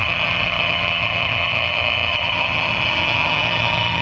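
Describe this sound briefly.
Yamaha MT-09 motorcycle's inline three-cylinder engine pulling the bike along at road speed. Its pitch climbs under throttle and drops abruptly several times as it changes gear, over steady wind and road noise.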